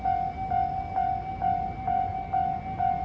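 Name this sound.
level crossing bell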